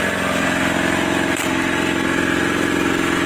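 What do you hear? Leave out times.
Excavator's diesel engine running steadily.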